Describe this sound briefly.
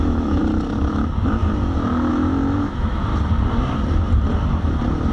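KTM 350 SX-F single-cylinder four-stroke motocross bike ridden around a dirt track, heard on board. The engine revs up in steps through the gears and drops back again and again.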